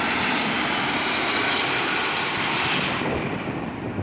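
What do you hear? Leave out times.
Boeing 757-300 jet airliner on landing approach passing low overhead.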